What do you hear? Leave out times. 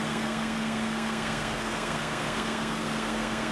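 Loud, steady machinery noise in a ship's engine room, with a constant hum at two pitches running under it.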